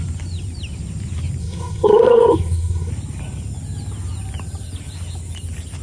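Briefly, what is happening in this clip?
Free-range village chickens (ayam kampung).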